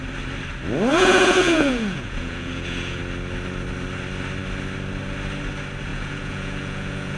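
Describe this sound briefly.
Motorcycle engine running under way, heard from the rider's seat, its pitch shifting as the bike cruises.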